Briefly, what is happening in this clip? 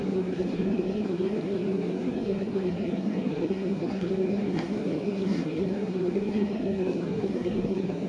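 Steady low machine hum that holds an even pitch throughout, with a few faint clicks.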